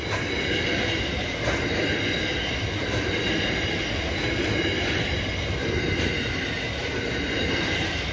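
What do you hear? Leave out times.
Coal train hopper wagons rolling past: a steady rumble of steel wheels on the rails, with several steady high tones ringing over it and occasional sharp clicks.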